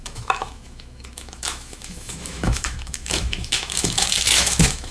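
Foil trading-card pack wrappers crinkling and tearing open, with scattered light clicks of cards being handled; the longest, loudest crinkling comes about four seconds in.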